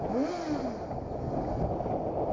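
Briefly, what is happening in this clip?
Yamaha XJ6 motorcycle's inline-four engine running at low street speed.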